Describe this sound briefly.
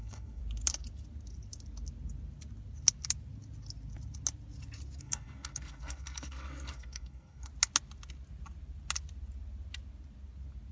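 Irregular sharp clicks, a dozen or so.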